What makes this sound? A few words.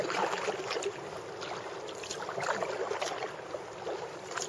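kayak paddle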